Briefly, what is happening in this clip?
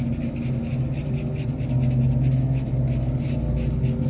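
Repeated short scratching strokes of drawing on paper, over a steady low hum.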